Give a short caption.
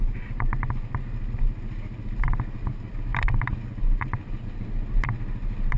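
Loose wooden planks of a footbridge knocking and clattering in irregular sharp knocks as a Beta 250RR dirt bike is walked across them. The bike's engine idles in a low steady hum underneath.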